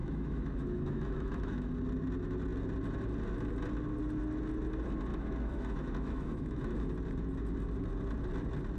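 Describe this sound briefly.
Camaro race car's engine and exhaust heard from inside the stripped, caged cabin at full throttle. The pitch climbs in several rising steps as it accelerates through the gears to nearly 100 mph.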